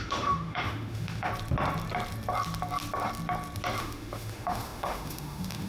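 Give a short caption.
Chopped dried radish sizzling in oil in a frying pan, stir-fried with a wooden spatula that knocks and scrapes on the pan again and again.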